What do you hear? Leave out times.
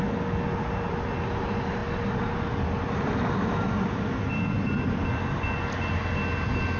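A passenger train running on the track with a steady rumble.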